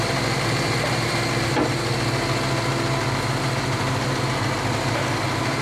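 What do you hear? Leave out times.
Tractor engine running steadily under the load of a feed mixer wagon unloading feed from its side discharge chute.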